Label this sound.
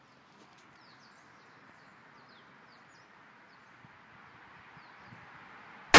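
gunshot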